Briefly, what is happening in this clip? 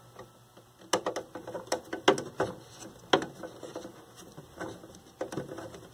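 Irregular small clicks and taps of a hand tool working on one of the quarter-inch nuts that hold the tuner assembly in an old television chassis, with a few louder sharp clicks.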